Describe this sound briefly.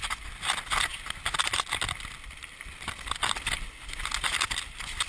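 Mountain bike rattling and clattering down a rough, stony trail: an unbroken run of irregular knocks from the tyres and frame striking rocks and bumps.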